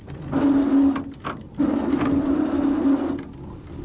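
Electric trolling motor on a jon boat running in two short bursts, a steady hum with a hiss over it, the first about a second long and the second about a second and a half.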